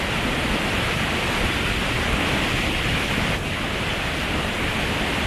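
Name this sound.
waterfall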